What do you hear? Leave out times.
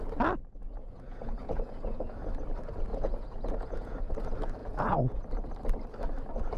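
An off-road mini bike bouncing along an overgrown trail, with a continuous jumble of rattles, knocks and grass brushing against the bike.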